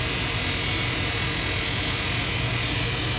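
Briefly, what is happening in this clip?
Electric dog grooming clippers running with a steady, even hum.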